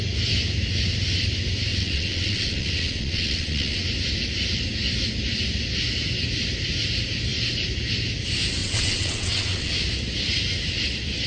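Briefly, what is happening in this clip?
Evening insect chorus, a steady fast pulsing in the high range, with wind rumbling on the microphone underneath.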